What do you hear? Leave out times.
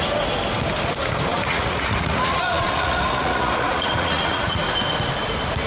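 Volleyball rally: sharp slaps of hands and forearms on the ball through serves, passes, sets and hits, with short squeaks of shoes on the court floor between them.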